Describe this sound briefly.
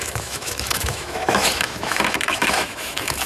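Scattered light metallic clicks, clinks and scrapes from aluminium solar-panel mounting clamps and rail hardware being handled and locked in place.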